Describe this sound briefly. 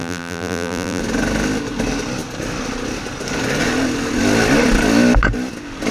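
Off-road dirt bike engine revving up and down over and over as it is ridden along a woods trail. Several sharp knocks cut through the engine sound.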